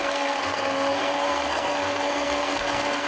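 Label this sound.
blender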